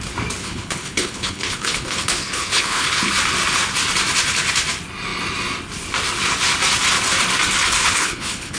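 Silvertip badger shaving brush working soap lather over the face: a crackling, crinkly swishing of bristles through lather, with a short lull about halfway through.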